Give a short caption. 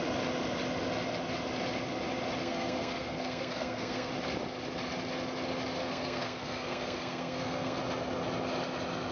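John Deere 9500 combine's diesel engine and machinery running steadily.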